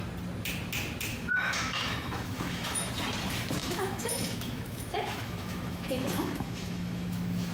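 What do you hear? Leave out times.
German Shepherd whining softly, a string of short high whines that rise and fall in pitch, several in a row, with a few faint clicks between them.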